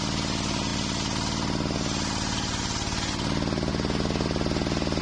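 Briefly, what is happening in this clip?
Large sawmill circular saw ripping waru wood into rafter stock.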